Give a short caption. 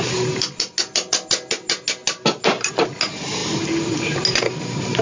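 A wrench working the bolts on the brake housing cover of a Case 430 tractor, loosening the stuck left rear brake assembly.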